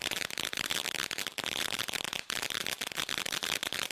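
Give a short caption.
Hog Wild Fireworks' Hip Hop firework fountain.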